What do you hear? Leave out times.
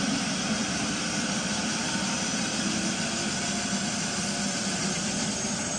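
Helicopter's turbine engine running on the ground with the main rotor turning: a steady whine over a low hum.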